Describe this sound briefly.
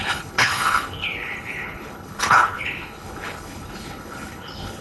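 Kitchen utensils and dishes being handled.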